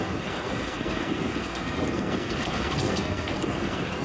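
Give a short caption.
Kubota tractor's diesel engine running steadily while plowing, with scattered clanks and rattles over the engine noise.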